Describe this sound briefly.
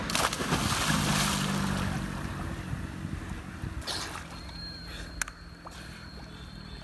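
Two head-first dives into a pond.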